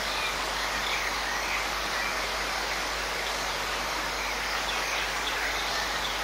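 A small rocky stream running steadily, with a few faint bird chirps scattered over it.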